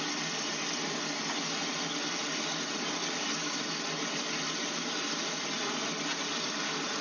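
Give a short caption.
Steam locomotive hissing steadily as steam escapes, an even rushing hiss that does not pulse.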